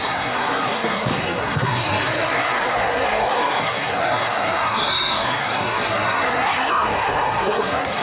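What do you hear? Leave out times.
Volleyball hall din: many voices of players and spectators calling out and talking at once, with ball hits and thuds on the court, echoing in a large hall. Short high squeaks, typical of shoes on the court, come through at intervals.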